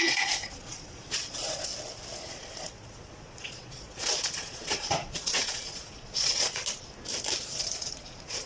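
Plastic wrap crinkling in short, irregular bursts as gloved hands handle and press it.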